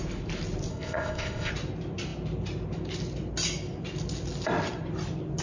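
Chef's knife slicing roast chicken breast on a wooden cutting board: quiet cutting strokes with light taps of the blade on the board, and one sharp knock near the end.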